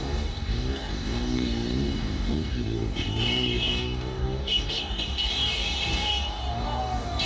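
Car horns honking in repeated long blasts, starting about two and a half seconds in, over the steady rumble of engines in a street traffic jam; this is celebratory honking. Before the horns, a motorcycle engine runs close by, its pitch rising and falling.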